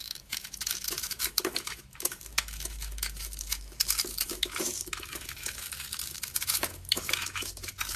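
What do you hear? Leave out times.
Snap-off utility-knife blade scraping and carving a bar of soap, its hard glittery coating crackling and flaking off under the blade. Many quick crisp strokes follow one another, with a couple of brief pauses.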